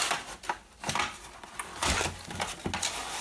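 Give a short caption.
Cardboard box of a nail art kit being opened by hand and its plastic tray pulled out: scattered crisp clicks and knocks of cardboard and plastic.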